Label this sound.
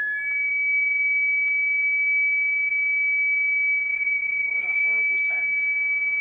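tone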